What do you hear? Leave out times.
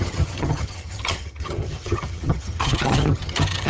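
Gear being unloaded from a plastic sled and a plastic storage bin carried through a doorway: irregular rustling, clatter and knocks.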